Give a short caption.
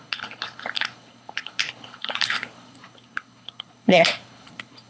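Someone chewing a cracker, with many small, irregular crunches and crackles between a few short words.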